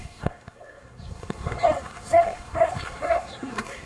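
A dog whining: a run of short, even-pitched whimpers repeated about twice a second, with a few light clicks among them.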